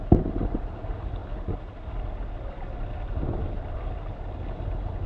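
Wind buffeting a helmet-camera microphone and water rushing past the hull of an RS600FF foiling dinghy sailing at about 13 knots, with a faint steady hum underneath. A single sharp knock comes about half a second in.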